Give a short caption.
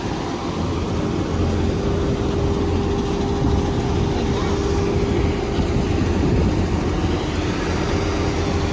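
Steady drone of an aircraft's turbine engine running.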